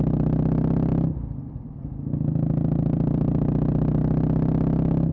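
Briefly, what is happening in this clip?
Kawasaki W650 vertical-twin engine through a short Yamato Stainless Cabton muffler.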